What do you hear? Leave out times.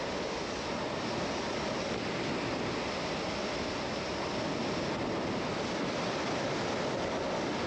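Steady rush of wind buffeting a helmet-mounted camera's microphone during a high-speed downhill longboard run, mixed with the continuous roar of longboard wheels rolling on asphalt.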